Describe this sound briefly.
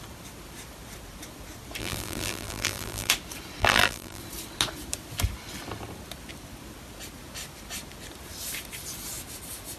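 Ohuhu brush marker nib rubbing faintly on small pieces of card as they are coloured.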